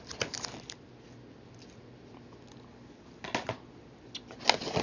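Shrink-wrapped DVD cases and a cardboard mailer being handled: short rustles and clicks in the first second, a few more about three and a half seconds in, and crinkling near the end.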